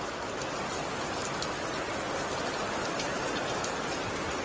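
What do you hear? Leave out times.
Heavy squall rain pouring down steadily, heard from under a tarp awning, with the scattered ticks of close drops.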